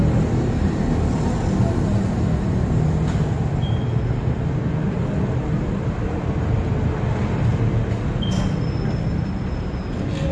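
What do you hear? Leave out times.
Steady rumble of motor traffic and tire-shop noise, with a few short high clinks and sharp hisses along the way.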